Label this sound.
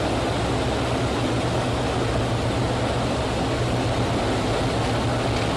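boat engine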